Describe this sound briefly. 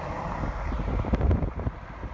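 Car road noise and wind buffeting through an open window.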